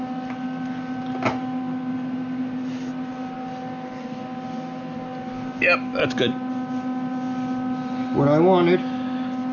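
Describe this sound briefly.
A steady electrical hum runs underneath scattered knocks and clanks of metal being handled in a workshop.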